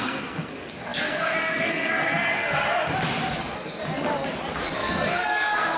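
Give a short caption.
Basketball being dribbled on a hardwood gym court amid players' and spectators' voices during a game.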